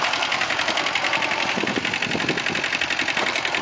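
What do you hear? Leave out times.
Kubota B7000 compact tractor's small two-cylinder diesel engine running steadily with a fast, even clatter.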